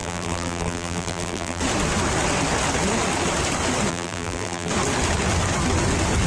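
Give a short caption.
Steady heavy rain with rolling thunder.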